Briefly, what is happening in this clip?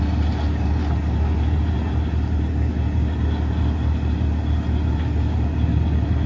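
Heavy-duty wrecker truck's diesel engine idling steadily, a deep even hum.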